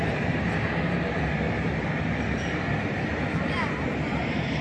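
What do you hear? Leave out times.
A large wheeled street-theatre machine moving through a crowd, a steady mechanical rumble, with crowd chatter underneath.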